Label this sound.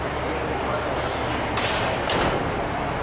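car door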